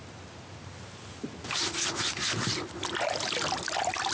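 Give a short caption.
Wet hands scrubbing and splashing lake water onto a trouser leg to wash off pike slime.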